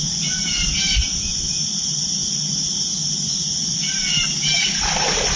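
Steady high-pitched insect chorus, with short bird chirps in pairs about half a second in and again near the end. A soft low thump comes about a second in, and a brief rush of noise just before the end.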